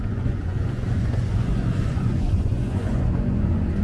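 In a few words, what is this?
motorcycle traffic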